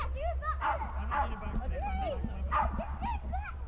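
An excitable dog barking and yipping over and over, in short high calls that rise and fall in pitch.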